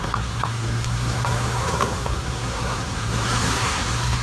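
A few sharp, separate clicks and taps of hand tools and parts being handled during ignition coil installation, over a steady low hum. A soft rustling hiss comes near the end.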